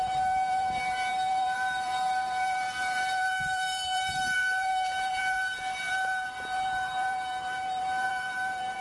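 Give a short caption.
Outdoor tornado warning siren sounding a steady, unwavering tone.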